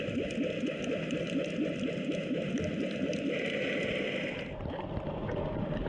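Underwater recording of water gurgling and bubbling around the camera. In the first three seconds there is a run of short rising chirps, about four a second. About three and a half seconds in, a brief brighter hiss lasts around a second.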